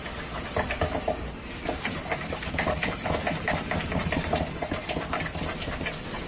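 Wooden stick stirring a thick paste of Texapon 70 and baking soda in a plastic measuring jug: irregular clicks and scrapes of the stick against the jug, several a second.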